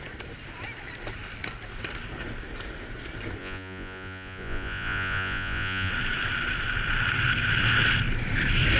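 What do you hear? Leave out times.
Snowboard sliding and carving on groomed snow.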